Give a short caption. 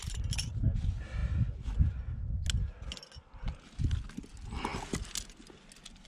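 Metal climbing gear clinking as a quickdraw is clipped into a cam placed in a granite crack, over a low rumble. Scattered sharp clicks and scrapes follow as the climbing goes on.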